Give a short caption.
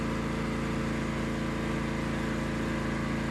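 John Deere X380 lawn tractor's Kawasaki V-twin engine running steadily at an even speed.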